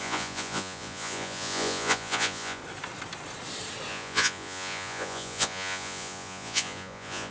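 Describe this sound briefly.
Hands working a thin USB cable in behind a plastic trim panel: scattered sharp clicks and taps of plastic, with rustling in between.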